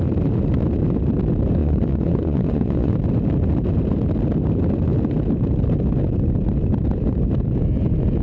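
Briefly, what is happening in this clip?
Mazda MX-5 roadster driven hard with the top down: a loud, steady roar of wind buffeting the microphone over the engine and road noise, with no clear change in pitch.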